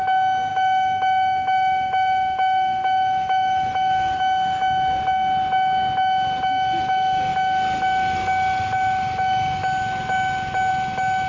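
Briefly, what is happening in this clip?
Railway level-crossing warning bell ringing in a fast, even repeat of one pitched tone, sounding because a train is approaching.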